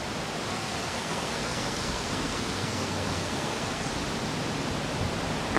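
Steady, even rushing noise of the open air, like wind through the roadside trees, with one short click about five and a half seconds in.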